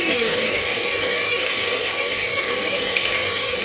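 Personal bullet blender's motor running steadily as it blends oats, egg, banana and milk into a batter.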